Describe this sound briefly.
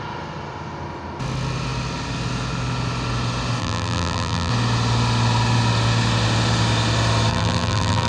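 Laden truck's engine and tyres as it drives past on the road.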